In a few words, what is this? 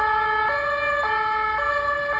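police siren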